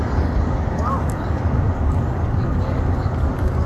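Steady low outdoor rumble, with a faint short chirp about half a second in.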